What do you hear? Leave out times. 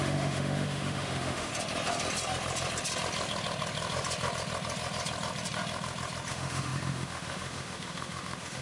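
Diesel engine of an old six-wheel dump truck running.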